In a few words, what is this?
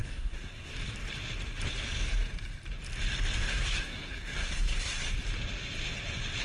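wind noise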